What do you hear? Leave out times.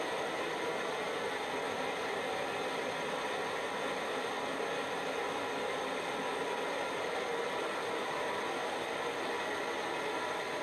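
Optimus 111 pressurised paraffin stove's roarer burner running steadily: an even, unbroken rush of burner noise that holds the same level throughout.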